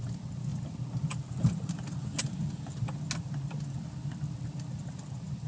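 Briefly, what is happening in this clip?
Diesel 4x4's engine running low and steady at crawling speed on a rocky dirt track, heard from inside the cabin, with a handful of sharp knocks and rattles as the car jolts over stones.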